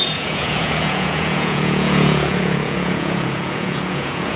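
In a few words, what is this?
road traffic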